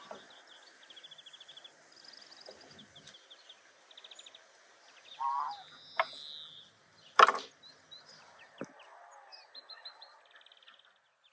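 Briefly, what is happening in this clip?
Small birds chirping and trilling on and off, over soft handling clicks as raw turkey legs are tied with twine and hung on a steel grill rack.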